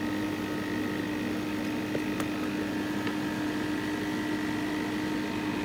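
NAVAC NRDD refrigerant recovery machine running in purge mode, its compressor clearing the machine's leftover refrigerant into the recovery tank. It is a steady hum of unchanging pitch.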